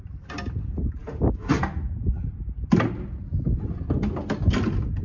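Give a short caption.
Scrapes and knocks of the aluminum john boat.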